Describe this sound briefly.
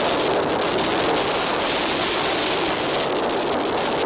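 Natural gas burning as it escapes from a ruptured high-pressure pipeline: a loud, steady rushing noise with no breaks or pitch.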